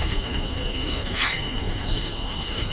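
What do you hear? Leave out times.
Steady high-pitched shrilling of night insects.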